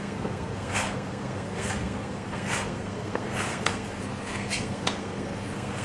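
Plastic dough scraper pressed down through bread dough onto a wooden board, a short scrape with each cut, about one a second, over a steady low hum. A soft knock right at the end.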